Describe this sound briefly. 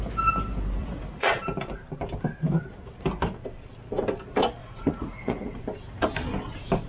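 Plastic headlight lens being pried off its housing: a string of irregular clicks, creaks and knocks as the retaining clips and sealant give way.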